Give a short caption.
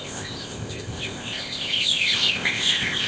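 Birds chirping.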